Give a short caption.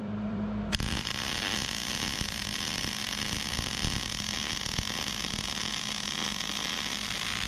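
Wire-feed welder's arc crackling steadily as it lays a bead on a steel bracket.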